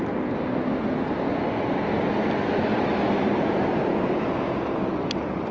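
Steady rushing road noise of riding an e-bike beside busy traffic: wind and tyre noise mixed with passing vehicles, swelling a little midway, with a light click near the end.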